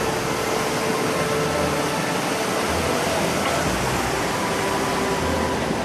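Steady rush of a swollen, fast-flowing cold-lahar flood channel, muddy water carrying volcanic sand: an even, unbroken hiss.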